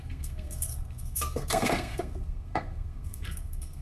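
Metal spoon clinking and scraping against a metal pressure cooker as cooked rice is spooned into it. A handful of separate knocks, the busiest cluster about halfway through.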